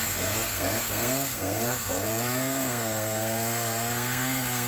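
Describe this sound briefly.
Stihl gas chainsaw cutting through a log.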